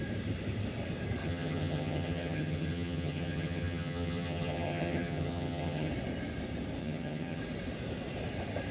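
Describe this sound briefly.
A freight train's cars rolling steadily past at close range: the continuous rumble and clatter of wheels on rail, with a few faint high steady whining tones over it.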